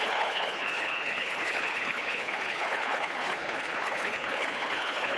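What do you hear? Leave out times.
Audience applauding steadily throughout, with scattered shouts and high whistles from the crowd.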